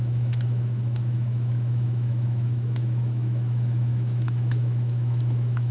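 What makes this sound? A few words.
lock pick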